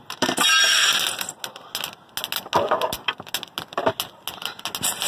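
Freshly roasted coffee beans poured from a hot-air popcorn popper into a stainless steel bowl: a rush of beans hitting the metal about half a second in, then scattered sharp clicks of beans in the bowl.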